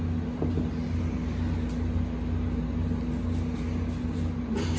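A steady low hum, with a few faint brushes and scrapes of broom bristles on a hardwood floor as a kitten grabs and bites at the broom head.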